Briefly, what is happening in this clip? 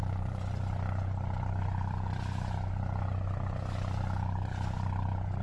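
Sailboat's inboard engine running steadily while motoring, heard close to its wet exhaust outlet in the hull side, which spits cooling water and smoke with a rough, fluttering splash over the engine hum.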